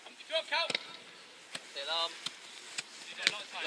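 About half a dozen sharp knocks of a football being kicked during play, spaced irregularly, with short distant shouts from players.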